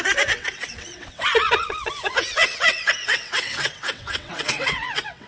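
A woman laughing hard in quick, high-pitched bursts, louder from about a second in.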